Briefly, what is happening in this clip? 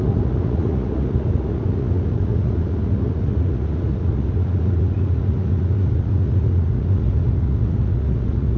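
Cabin sound of a Bombardier Dash 8 Q400 on its takeoff roll.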